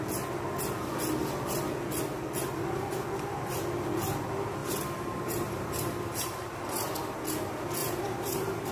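Fabric shears snipping through dress fabric and a paper pattern, faint, with a steady rhythm of about two cuts a second.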